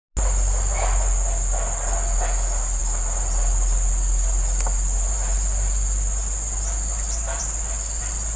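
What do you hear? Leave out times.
Steady high-pitched insect drone over a loud low rumble, with a few faint ticks.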